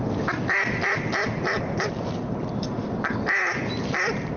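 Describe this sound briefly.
Duck quacking.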